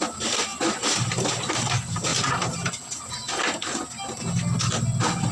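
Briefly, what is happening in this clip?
Handling noise from scavenged recyclables being sorted: light knocks, rattles and plastic crinkles.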